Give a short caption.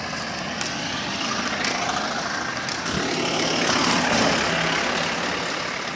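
Motor vehicle noise, an engine rumble that swells and fades several times as vehicles pass.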